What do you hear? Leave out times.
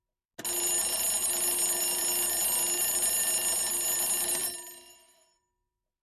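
Twin-bell alarm clock ringing in repeated bursts.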